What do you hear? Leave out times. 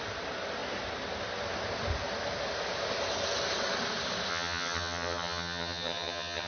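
Three-rail O-gauge model train running steadily around the track, a continuous whir of its electric motor and the rumble of metal wheels on the rails.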